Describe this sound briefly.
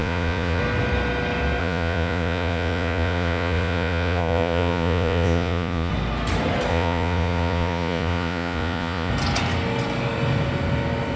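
Powered trailer tongue's motor running steadily with a whine while it moves the hitch arm.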